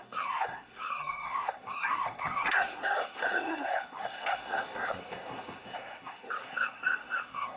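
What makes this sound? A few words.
puppy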